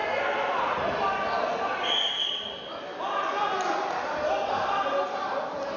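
Referee's whistle blown once, about two seconds in, as a short, steady, shrill blast of about half a second. Voices carry on around it, echoing in a large hall.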